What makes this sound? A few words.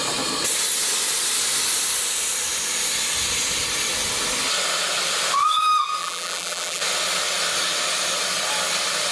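steam locomotive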